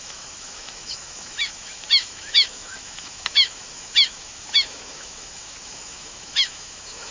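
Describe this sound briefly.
A bird calling repeatedly: about a dozen short, harsh calls at uneven intervals, over a steady high hiss.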